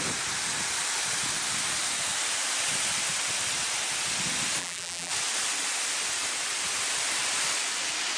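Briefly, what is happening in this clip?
A waterfall pouring down a rock cliff and splashing onto the rocks at its foot: a loud, steady rushing of water.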